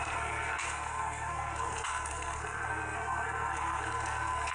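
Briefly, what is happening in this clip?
Fiat 480 tractor's diesel engine running steadily under load while it pulls a tined cultivator through the soil.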